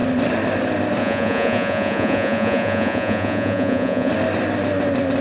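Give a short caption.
Ski-Doo MXZ snowmobile's two-stroke engine being started.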